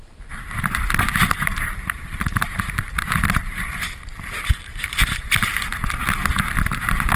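A GoPro strapped to a running dog's chest picking up its own jostling: rustling of fur and harness against the camera housing with many irregular knocks. It starts about half a second in and cuts off abruptly near the end.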